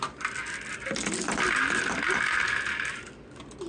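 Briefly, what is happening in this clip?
Glass marbles rolling along the curved tracks of a wooden marble run, with a running rolling rattle and many sharp clicks as they drop through the pieces and knock against the wood and each other.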